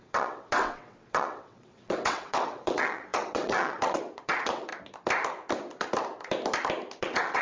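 A small group of men clapping their hands: a few slow, single claps that pick up about one and a half seconds in into faster, overlapping applause.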